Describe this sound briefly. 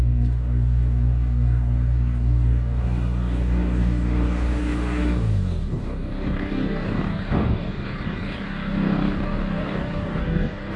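Cat E70B excavator's diesel engine running while the hydraulics are worked, its note stepping up and down several times as the boom and bucket move under load.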